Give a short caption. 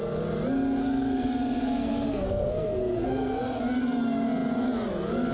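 FPV quadcopter's brushless motors and propellers whining, the pitch rising and falling with the throttle.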